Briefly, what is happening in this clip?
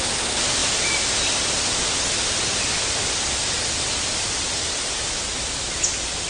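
Wind blowing through meadow grass and tree leaves: a steady rustling hiss over a low rumble.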